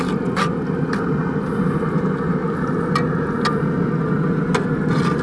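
Spatula stirring chili in a cast iron skillet, with a few light scrapes and clicks against the pan over a steady low rumble.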